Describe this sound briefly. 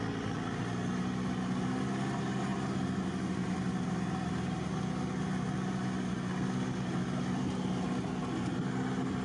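UAZ-3151 off-roader's engine running steadily as it drives along a sandy dirt track, heard from inside the cabin with wind and road noise.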